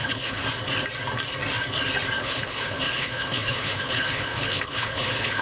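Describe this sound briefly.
Coffee beans being stirred in a ceramic pot while they roast, a steady dense rattling and scraping of beans against the pot, with a steady low hum underneath.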